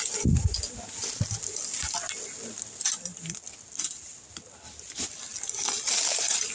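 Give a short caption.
Footsteps crunching through dry brush, leaves and twigs, with branches rustling and cracking in irregular bursts.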